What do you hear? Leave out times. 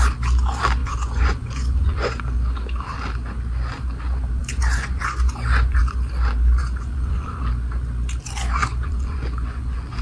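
Ice being bitten and chewed close to the microphone.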